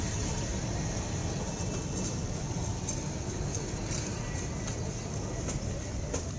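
Steady low rumble of street background noise, with a few faint clicks.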